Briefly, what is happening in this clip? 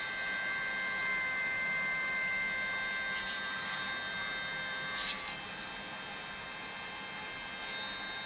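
Electric hot air blower running steadily with a high motor whine, heating an iPod Nano's frame to soften the screen adhesive.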